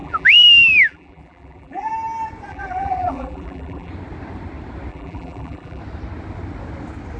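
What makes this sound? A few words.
whistle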